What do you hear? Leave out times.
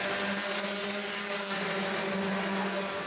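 A pack of compact four-cylinder race cars running together on a paved oval. Several engines rev up and down through the turn, settle into a steadier drone mid-pack along the straight.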